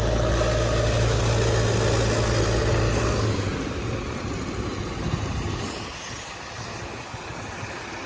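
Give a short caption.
Backhoe loader's diesel engine running with a steady low drone.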